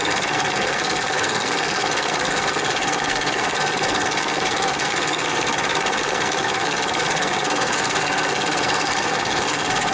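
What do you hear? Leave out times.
Super 8 film projector running, a steady mechanical whirr and clatter with a constant hum-like tone.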